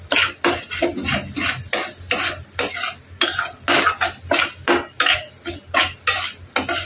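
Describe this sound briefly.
Wooden spatula stirring and scraping thick masala paste around a kadai in quick repeated strokes, over a faint sizzle of the masala frying in its separated oil.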